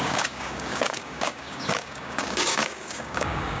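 Cardboard produce boxes being stamped flat underfoot on pavement: a series of sharp crunching stomps, roughly one every half second to a second.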